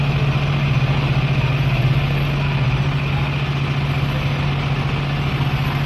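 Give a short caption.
Boom lift's engine running steadily, a low even hum that swells slightly now and then.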